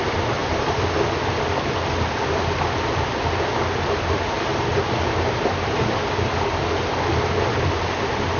草湳橋, 埔里鎮桃米里 - stream
stream
Zoom H2n MS+ XY